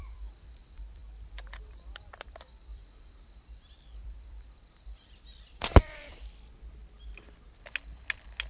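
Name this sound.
slingshot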